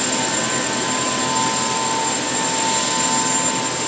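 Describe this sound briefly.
Steady, loud drone of dry-dock industrial machinery.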